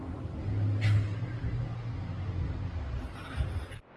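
A low steady mechanical rumble, swelling briefly about a second in, then cutting off suddenly at the end.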